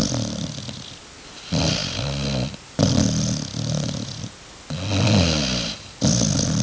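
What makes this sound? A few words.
dog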